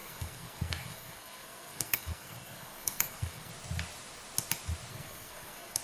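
Computer mouse clicking while selecting in 3D software: pairs of sharp clicks about once a second, with soft low knocks between them.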